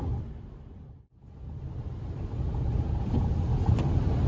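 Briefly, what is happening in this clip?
Road noise inside a car cabin while driving on a wet, slushy snow-covered road: a steady low rumble of engine and tyres.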